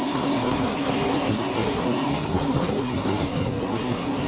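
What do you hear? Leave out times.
Tour boat's engine running steadily under way, a constant low hum over a continuous rush of wind and water noise on the microphone.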